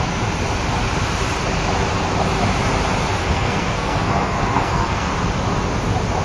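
E2 series Shinkansen running past on an elevated track: a steady rumble of wheels and running noise.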